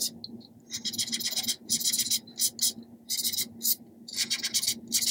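Razor scraper blade scraping soil off a glass-ceramic cooktop in a faint, quick series of short strokes with brief pauses between runs.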